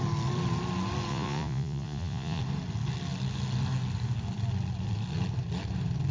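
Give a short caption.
Engines of several demolition-derby compact cars revving up and down over one another.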